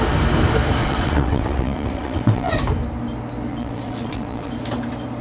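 JR Kyushu 813 series electric train standing at a station, heard from the driver's cab: a broad hiss that cuts off suddenly about one and a half seconds in, a sharp clunk about two and a half seconds in, then a steady low hum.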